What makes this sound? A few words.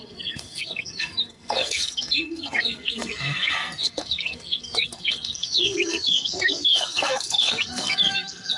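bird chicks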